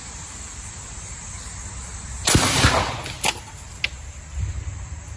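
A single shot from a Marlin 1894 lever-action rifle in .45 Colt about two seconds in, with a short echo after it. About a second later come two fainter sharp knocks.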